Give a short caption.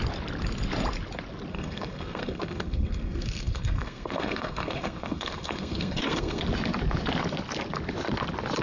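Daiwa Fuego 3000 LT spinning reel being cranked against a hooked bluefish, with wind on the microphone and water sloshing against rocks.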